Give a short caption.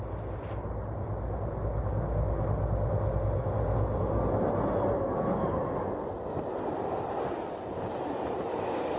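Czech class 742 diesel locomotives approach and pass with their engines running.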